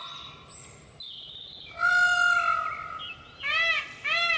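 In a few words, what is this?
peacock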